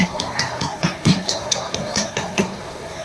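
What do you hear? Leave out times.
Hands patting and pressing a dough lid onto a clay pot to seal it: light, irregular taps and clicks, coming in quick clusters.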